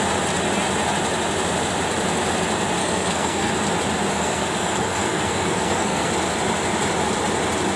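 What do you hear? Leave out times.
Tractor-driven grain thresher running steadily, a continuous clattering machine noise together with the Fiat 640 tractor's four-cylinder diesel driving it under load.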